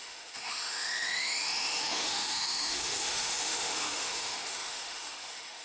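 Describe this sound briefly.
JLB Cheetah RC buggy's brushless electric motor and drivetrain whining as the throttle spins the wheels up to high speed.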